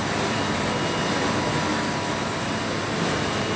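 Steady hiss and hum of a supermarket's refrigerated display counters and ventilation, with a faint high steady tone over it.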